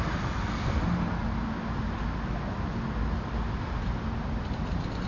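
Steady road traffic noise: a continuous rumble and hiss of passing vehicles.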